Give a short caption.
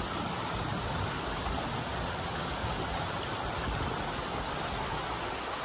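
River water running over rocks.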